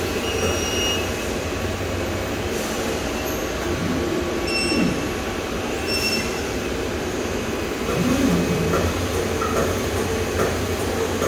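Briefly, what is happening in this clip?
Cotton candy vending machine running with a steady low mechanical hum.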